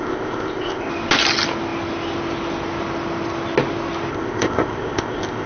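A metal spoon knocking and scraping while filling is scooped up and spread over bread dough: a sharp knock with a short scrape about a second in, a smaller click about three and a half seconds in, then a few light clicks, over a steady hum.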